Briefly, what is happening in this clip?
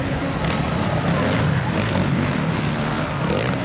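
Motocross-track ambience: engines running with a wavering pitch, over the chatter of a large outdoor crowd of spectators.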